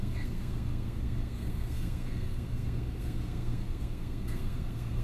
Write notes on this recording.
In the compartment, from Liujia Station to Zhuzhong Station, Train message broadcast